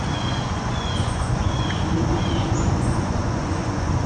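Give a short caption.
Small songbirds giving short whistled chirps in quick series, over a steady high-pitched hum and a low outdoor rumble.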